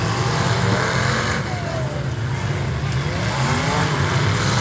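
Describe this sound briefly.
Demolition derby stock cars' engines running and revving in the arena, a steady low rumble with pitch rising and falling as they accelerate.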